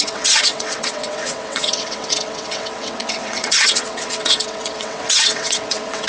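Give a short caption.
Scattered light clicks, taps and rattles of small screws and a hard plastic switch box being handled and fastened to a plywood table edge, over a faint steady hum.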